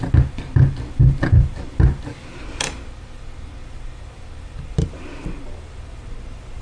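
Clear photopolymer stamp on an acrylic block tapped repeatedly onto an ink pad to ink it, about two or three soft thumps a second, stopping about two seconds in. Then come a few sharp clicks of the acrylic block against the paper and mat, the loudest near the end.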